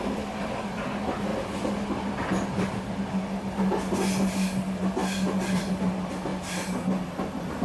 on the train through Lasko, Slovenia
sound from the train as we pull into the station